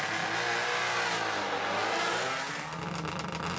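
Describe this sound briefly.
Subaru Impreza WRX STI rally car's turbocharged boxer four-cylinder engine pulling hard through the gears, its revs climbing and dropping with each shift and lift, with a few sharp cracks between shifts.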